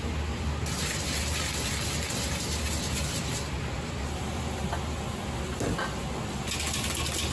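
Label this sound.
whisk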